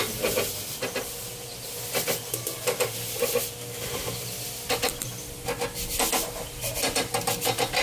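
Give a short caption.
Old treadle sewing machine worked by foot.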